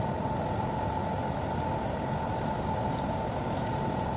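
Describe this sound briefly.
Steady mechanical drone of a ship's machinery heard on board: an even low hum with a constant high whine over it, unchanging throughout, with a few faint ticks.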